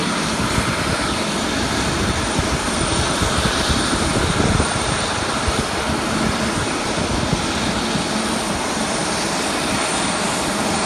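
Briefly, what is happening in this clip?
Steady aircraft turbine noise with a thin, high, constant whine over an even roar, and gusts of wind buffeting the microphone.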